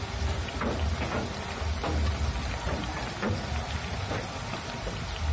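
Banana slices deep-frying in hot oil in a wok: a steady sizzle with irregular small pops and crackles, over a low rumble.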